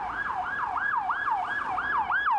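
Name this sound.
siren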